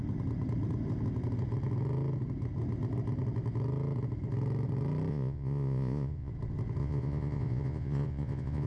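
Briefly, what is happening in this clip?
Racing lawn mower engine running hard, heard from onboard.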